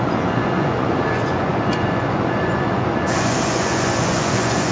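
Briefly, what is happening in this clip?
NJ Transit Multilevel commuter train on the near track: steady rumble with a few light clicks.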